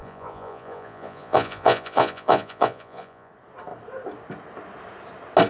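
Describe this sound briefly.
Mallet driving a chisel into a wooden beam to cut a notch: two blows.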